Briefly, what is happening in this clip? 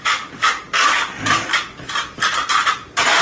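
Steel notched trowel scraping thin-set mortar across the back of a ceramic floor tile, back-buttering it in repeated short strokes.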